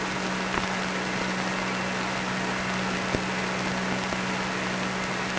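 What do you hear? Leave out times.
Steady hiss with a low hum from an open spacecraft-to-ground radio channel, with a few brief clicks.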